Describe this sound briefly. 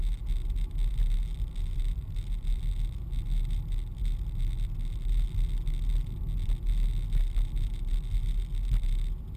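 Steady low rumble of a car driving, heard from inside the cabin: engine and tyre noise at an even pace.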